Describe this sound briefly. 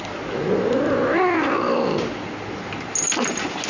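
A long-haired cat gives one drawn-out, wavering meow while being brushed.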